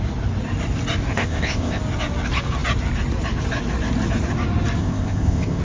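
Two dogs play-wrestling, panting with irregular short huffs of breath and scuffling.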